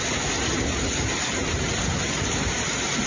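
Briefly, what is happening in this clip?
Heavy rain falling steadily in a storm.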